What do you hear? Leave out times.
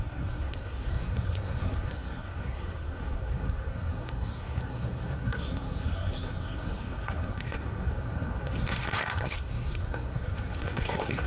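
Small twig fire crackling, with a few sharp wooden knocks and clacks as split wood is laid on it.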